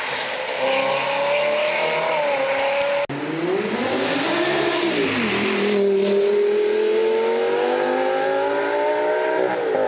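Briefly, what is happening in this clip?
Supercars, among them a Ferrari 458 and an Audi R8, accelerating hard past one after another in several short cuts.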